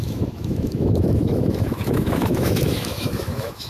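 Wind buffeting the microphone: an uneven low rumble that rises and falls throughout.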